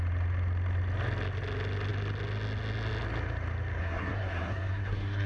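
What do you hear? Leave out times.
Motorcycle engine running steadily at road speed with wind rush, heard from onboard the riding bike.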